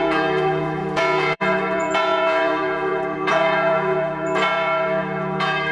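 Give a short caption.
Church bells ringing, struck again and again with several pitches ringing on over one another.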